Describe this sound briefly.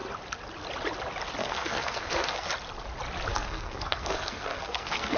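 Lake water lapping gently on a gravel shore.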